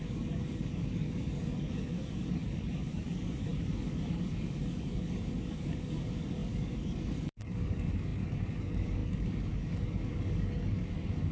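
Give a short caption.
Steady low rumble of a passenger airliner in flight heard inside the cabin, engine and airflow noise with a faint steady hum.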